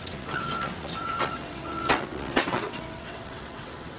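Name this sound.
heavy vehicle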